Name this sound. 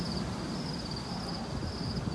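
cricket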